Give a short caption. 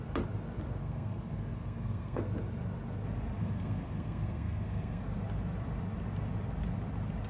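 Kitchen prep sounds over a steady low hum: a few light taps and knocks, an egg cracked over a wooden bowl.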